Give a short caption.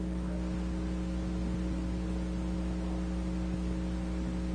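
Steady electrical mains hum, a low buzz with a faint hiss over it, unchanging throughout.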